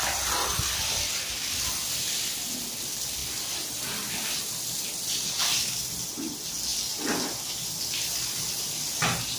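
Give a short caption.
Water spraying or running, a steady hiss with irregular splashes and knocks, as in washing down dusty ground or a vehicle.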